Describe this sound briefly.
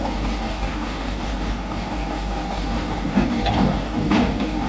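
Hitachi Zaxis 210F excavator's diesel engine running steadily under hydraulic work.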